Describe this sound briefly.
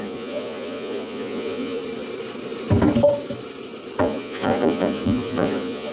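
Kitchen tap running steadily into the sink while clear plastic refrigerator drawers are washed.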